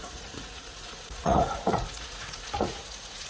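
Stainless steel frying pan holding sliced onions in olive oil knocking down onto the stovetop about a second in, with a lighter knock a little over a second later, over a faint steady hiss.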